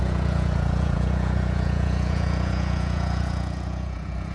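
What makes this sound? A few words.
power tiller engine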